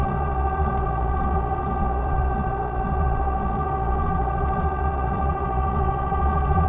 Sound effects > Other
TOYMech-Blue Snowball Microphone, CU Top, Humming Note Nicholas Judy TDC
A humming top note.